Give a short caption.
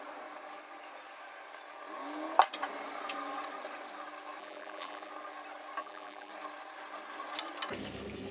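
A pot of sambal simmering in its liquid with a steady bubbling hiss.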